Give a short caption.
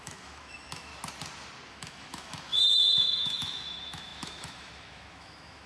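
Volleyball referee's whistle.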